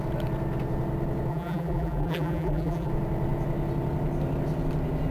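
Mercedes-Benz Citaro city bus engine idling steadily while the bus stands at a stop, heard from just behind the bus.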